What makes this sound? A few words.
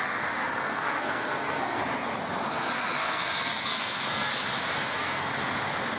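fire engine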